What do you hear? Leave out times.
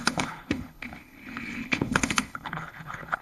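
Type 89 gun camera's spring motor being wound with its side crank.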